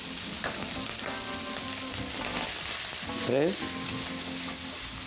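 Bacon lardons sizzling steadily as they fry in a pan with a little oil, with a few sharp clicks and taps of eggs being cracked on a glass bowl; the loudest crack comes about three seconds in.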